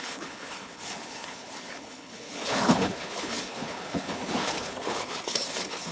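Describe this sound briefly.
Clothing rustle and small knocks from a hunter shifting in a fleece jacket and handling a scoped rifle inside a small wooden hide.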